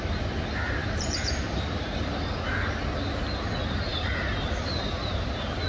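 Birds calling: a short harsh call repeats every second or two, with small birds chirping in between and a quick high four-note trill about half a second in, all over a low steady rumble.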